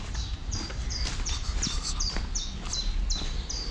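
A small songbird calling: a run of short, high chirps, each falling in pitch, about two to three a second, over a low outdoor rumble.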